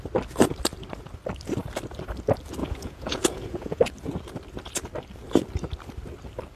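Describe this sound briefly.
Glass noodles in chili broth being slurped and chewed: a rapid, irregular run of wet sucking and smacking clicks.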